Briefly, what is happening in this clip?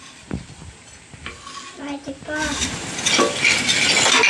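Kitchen clatter of wood and metal being handled.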